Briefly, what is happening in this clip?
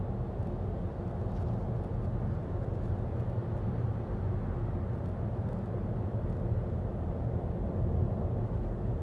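Volvo EX30 electric car driving, giving a steady low rumble of road and tyre noise with no engine note.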